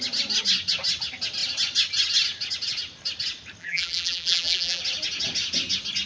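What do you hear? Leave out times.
Birds chirping and singing: a dense chorus of high chirps throughout.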